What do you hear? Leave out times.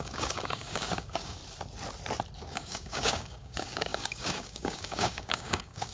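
Dry bamboo leaf litter rustling and crackling, a stream of irregular small crunches as it is stepped on or pushed through.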